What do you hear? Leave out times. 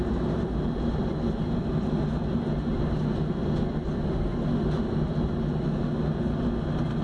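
Jet airliner's engines running at low taxi power, heard inside the passenger cabin as a steady droning hum over cabin air rush.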